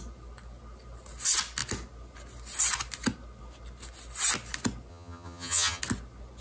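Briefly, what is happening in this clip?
Star Trek.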